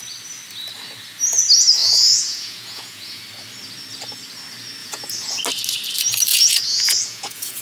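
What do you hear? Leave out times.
Taped paper being cut with a craft knife and handled.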